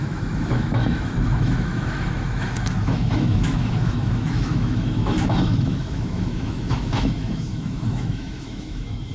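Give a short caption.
Passenger train running along the track, heard from inside the carriage: a steady low rumble with irregular sharp clicks of the wheels on the rails.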